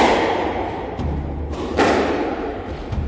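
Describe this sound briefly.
A squash rally.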